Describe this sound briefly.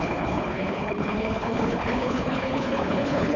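Moscow Metro train pulling away from the platform: its electric traction motors whine in several tones that rise steadily in pitch as it speeds up, growing louder.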